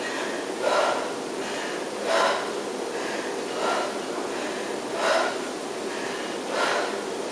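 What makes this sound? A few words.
breathing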